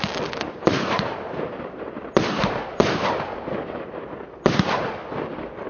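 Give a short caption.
Piroff 'Ivanhoe' 200-shot, 1-inch consumer fireworks cake firing continuously.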